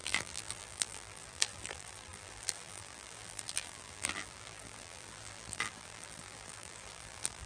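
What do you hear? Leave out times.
Metal spoon and utensil clinking and tapping against a glazed ceramic dizi pot as the simmering stew is stirred and the meat checked: scattered sharp clicks.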